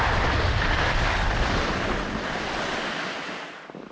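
Wind buffeting the camera microphone and skis hissing over groomed snow during a downhill run, fading away near the end as the skier slows.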